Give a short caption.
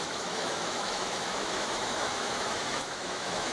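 Steady rushing of rain and floodwater running across a flooded street.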